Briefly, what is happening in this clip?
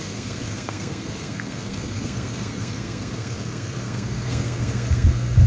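Tofu pieces sizzling and crackling as they shallow-fry in hot oil in a frying pan, over a steady low hum. A wooden spatula turns them.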